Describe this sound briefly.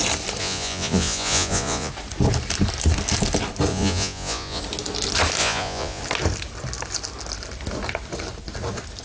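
A plastic-wrapped termite bait packet being handled and pushed into a wall cavity through a power point opening.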